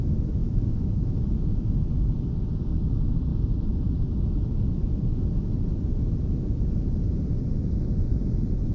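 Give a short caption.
Monroe Institute Hemi-Sync meditation soundtrack: a steady low rushing noise with a few faint held tones.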